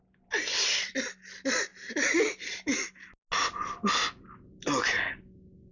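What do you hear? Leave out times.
A man's wheezing, breathy laughter.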